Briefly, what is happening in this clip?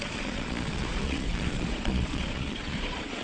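Mountain bike rolling through tall dry grass.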